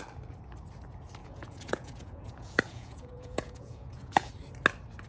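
A pickleball rally: sharp, hollow pops of paddles striking the plastic ball, and the ball bouncing on the hard court, six pops in about five seconds at uneven spacing.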